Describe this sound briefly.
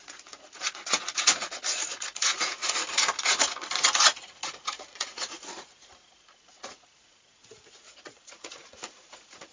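Crinkling and crackling of a Funko Pop's clear plastic packaging insert and cardboard window box being handled.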